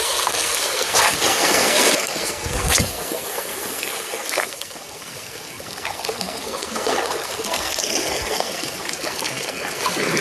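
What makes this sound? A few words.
waves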